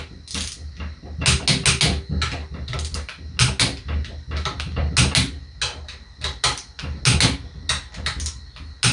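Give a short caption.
Torque wrench ratchet clicking as the harmonic damper bolts on a Gen 3 Hemi are tightened. There are quick runs of clicks.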